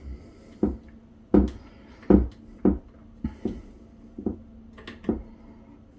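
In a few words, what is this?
Allen key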